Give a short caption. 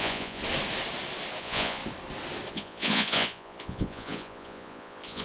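Plastic wrapping crinkling and rustling in irregular handfuls as it is pulled off a new refrigerator, with a few light knocks.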